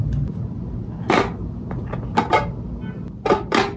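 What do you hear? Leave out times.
About six sharp plastic clicks from clear plastic airtight food containers, some in quick pairs. The lid's sealing handle is snapped and released, and the containers are handled.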